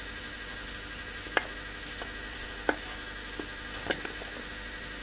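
A handful of short, sharp clicks and knocks, about six spread unevenly, over a low steady background hum.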